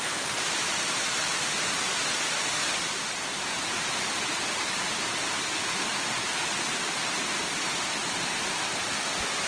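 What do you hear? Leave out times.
Waterfall pouring down a rock face into a pool.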